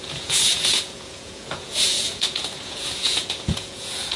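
Handling noises as small engines are lifted and set down on a turntable: rustling and sliding, light clicks and knocks, and a single dull thump about three seconds in.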